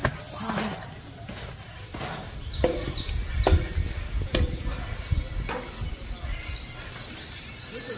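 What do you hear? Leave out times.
Footsteps on steel stairs.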